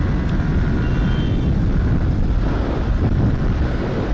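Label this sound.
motorcycle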